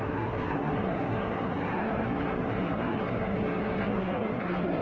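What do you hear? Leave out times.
Jet airliner noise.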